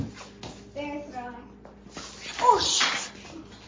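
Children's voices: a few words about a second in, then a loud shout nearly three seconds in, its pitch falling.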